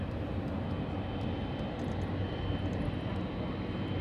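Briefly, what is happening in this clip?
Boeing 777-300ER's left GE90-115B jet engine being started: a steady whine over a broad rumble.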